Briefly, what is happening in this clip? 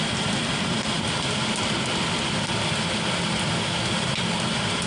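Wood fire crackling with scattered sharp pops under a pan of heating grape must, over a steady hiss of the fire and the liquid coming up to the boil as it foams.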